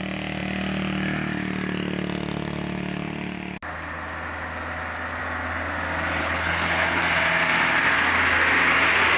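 A motor vehicle's engine running steadily. There is a brief dropout about three and a half seconds in, and then a truck passes close by, its engine and tyre noise swelling to the loudest point near the end and easing off.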